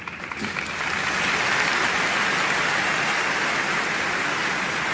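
Large audience applauding: a few scattered claps at first, swelling within about a second into steady, dense clapping.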